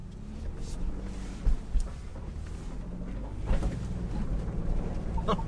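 2021 Ford Bronco Wildtrak's engine pulling at low speed, heard from inside the cabin as a steady low rumble that grows louder, while Trail Turn Assist holds the inside rear wheel and the truck pivots around a very tight turn.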